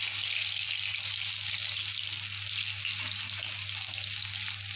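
Batter-coated paneer pakoras deep-frying in hot oil in an iron kadhai: a steady crackling sizzle, with a steady low hum underneath.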